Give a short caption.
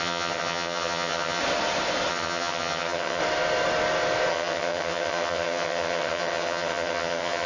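SanRex 200PW plasma welder running with its pilot arc lit: a steady hiss and whir from the machine's cooling and gas flow, with a faint held hum.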